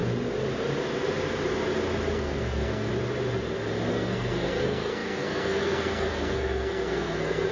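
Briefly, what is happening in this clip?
Twin-turbocharged 2012 Ford Mustang GT 5.0 V8 (Hellion twin-turbo kit at 10 psi, built short block) running on a chassis dyno at lower revs.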